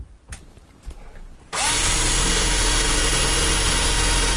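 Cordless drill drilling a new screw hole into the RV ceiling. After a few light handling clicks, the drill starts about two seconds in and runs steadily at full speed for about four seconds.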